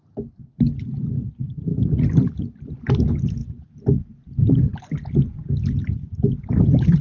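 Water sloshing and gurgling against the hull of a Feathercraft Baylee 3 HD inflatable rowboat as it is rowed, with irregular low rumbles and splashes of the oars. It starts about half a second in after a brief lull.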